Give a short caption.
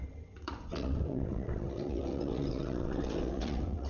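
Passenger elevator: doors sliding shut with several clicks and knocks, over a low steady hum.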